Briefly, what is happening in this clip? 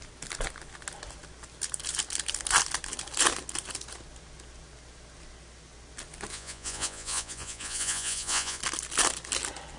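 Foil trading-card pack wrappers being torn open and crinkled by hand, in about four bouts of rustling and tearing over a faint low steady hum.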